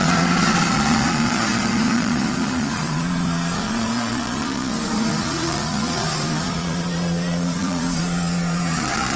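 Turbocharged Suzuki SV650's 90-degree V-twin engine running under throttle on a chassis dyno, its note holding fairly steady and then rising near the end.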